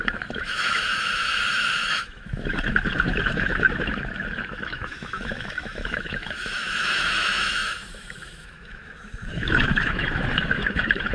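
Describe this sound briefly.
Scuba breathing heard underwater.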